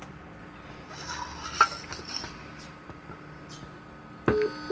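Telephone line tone heard through a small test amplifier. After faint hiss, a single tone starts abruptly near the end and beeps on and off about twice a second, the cadence of a busy signal.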